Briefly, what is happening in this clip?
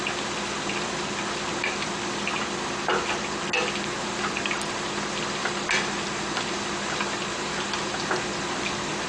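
Wooden spoon stirring chicken and sauce in a stainless steel skillet, knocking sharply against the pan at irregular intervals over a steady sizzling simmer.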